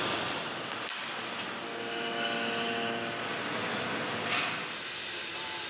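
Steady shipyard workshop noise with a machine hum through the middle, then, from about four seconds in, the bright steady hiss of a gas cutting torch on a cutting machine slicing steel plate.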